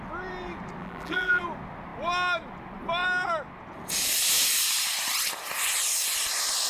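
A countdown called aloud one number per second, then a solid-fuel Estes model rocket motor ignites about four seconds in and burns with a loud, steady hiss for about three seconds. The hiss cuts off suddenly as the motor burns out.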